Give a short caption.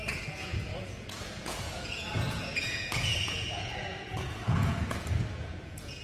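Badminton being played: sharp racket hits on the shuttlecock, shoes squeaking on the court mat, and thudding footfalls from players moving about the court.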